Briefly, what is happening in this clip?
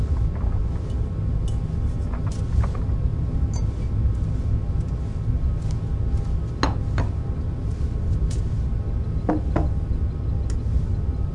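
Steady low rumbling drone of a space-station interior, with scattered light clicks and taps of small objects being handled.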